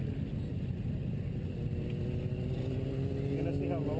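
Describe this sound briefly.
Sport-bike engines idling at a standstill, their pitch drifting slightly as the throttles are blipped, with heavy wind rumble on the camera microphone.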